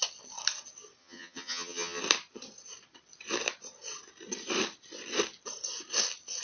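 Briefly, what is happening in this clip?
A person biting and chewing a bun-shaped block of compacted ice, pressed and frozen without added water, with dense, irregular crunching throughout.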